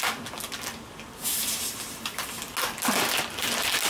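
Plastic packaging around a rolled canvas tube being handled: a few sharp crinkles and clicks, with a short soft rustle near the middle.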